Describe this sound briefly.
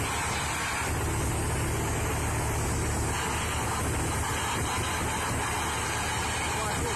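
A heavy engine idling steadily, a low even hum that does not change.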